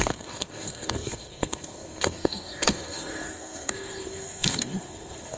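Small hatchet chopping at thin branches of a leafless bush lying in snow: a handful of sharp, irregularly spaced strikes about a second apart.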